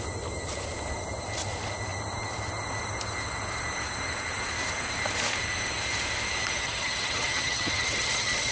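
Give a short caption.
Night insects, crickets most likely, chirring steadily in a high, even band, over a low hum and hiss.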